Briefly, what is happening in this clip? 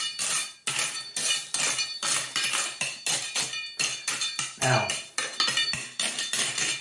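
Crushed gravel rattling and scraping against a steel hand trowel as it is raked and spread in the hole.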